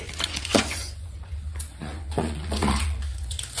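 Packaging crinkling and rustling in short, irregular crackles as hands rummage through a package of wax melt samples, over a low steady hum.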